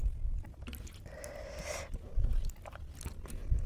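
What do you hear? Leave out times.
Close-miked eating sounds: wet chewing and mouth smacks, with a hand squishing soft boiled rice and potato together on a steel plate.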